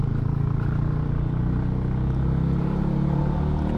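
Scooter engine running steadily under way at low speed, a continuous low drone whose pitch dips slightly in the middle and holds.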